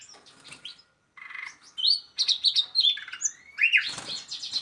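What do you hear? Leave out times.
Common nightingale singing.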